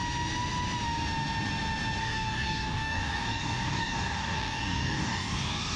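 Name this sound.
drone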